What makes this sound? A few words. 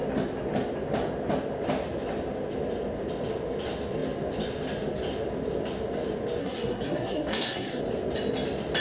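power hammer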